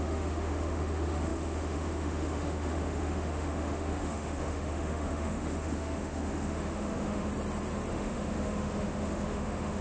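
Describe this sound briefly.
Prachi paddy thresher running steadily under load while threshing paddy, a continuous loud mechanical hum.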